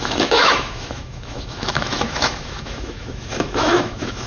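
Fabric rustling and brushing as a Dainese motorcycle jacket is smoothed flat and straightened by hand, in several short bursts with a few light clicks.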